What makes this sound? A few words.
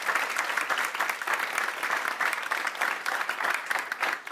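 applause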